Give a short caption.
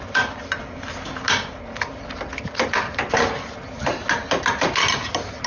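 Rusty steel bracket on a Toyota Hilux chassis rail being worked back and forth by hand until it breaks off at its spot welds.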